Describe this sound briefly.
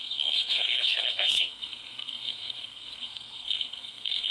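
Footsteps crunching on a dirt road under a steady hiss, with a few short bird chirps.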